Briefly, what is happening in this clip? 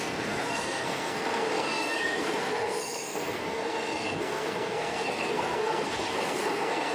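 Intermodal freight cars carrying highway trailers passing close by: a steady loud rumble and clatter of steel wheels on rail, with short high wheel squeals scattered through it.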